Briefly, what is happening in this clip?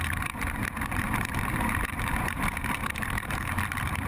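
Single-cylinder ATV engine running under way.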